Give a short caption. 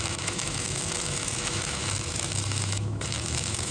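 Stick (shielded metal arc) welding on steel plate: the electrode's arc crackles and sizzles steadily.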